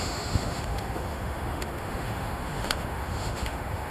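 Low steady outdoor background noise with three faint clicks about a second apart, from handling a spinning rod and reel while a hooked fish is snagged in a root.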